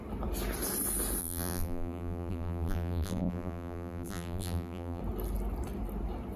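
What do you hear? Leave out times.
Rice and curry being mixed by hand on a wooden serving board.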